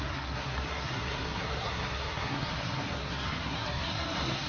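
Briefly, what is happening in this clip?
Semi-truck's diesel engine running steadily as it pulls a heavy oversize lowboy trailer.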